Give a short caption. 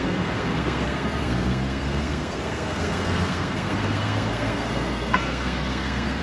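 City road traffic runs steadily with a low rumble.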